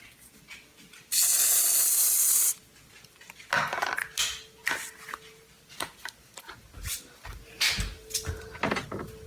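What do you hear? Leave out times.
Aerosol whipped-cream can spraying.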